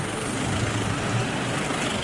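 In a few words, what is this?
truck engine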